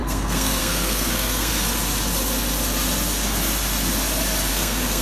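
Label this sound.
hiss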